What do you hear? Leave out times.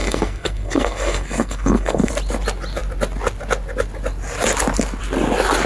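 Knife cutting through the singed, hair-burnt hide of a moose head: faint, irregular crackling crunches and clicks as the blade saws and prises along the skin, with a few sharper ticks.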